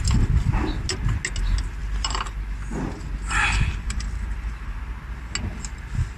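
Scattered light metallic clicks and taps as the piston of a Mercedes-Benz Actros truck's air compressor is rocked and handled by hand, over a low steady hum. The mechanic suspects the piston pin has come loose.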